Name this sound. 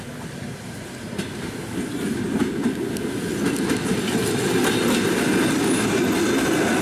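electric train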